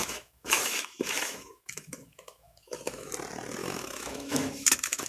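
Utility knife slicing through the packing tape and cardboard of a parcel in irregular scraping strokes, then the taped flap being pulled apart, with a sharp click near the end.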